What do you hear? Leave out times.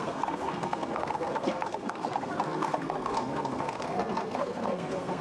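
Many Camargue horses walking on a paved street, their hooves clip-clopping in a dense, overlapping patter.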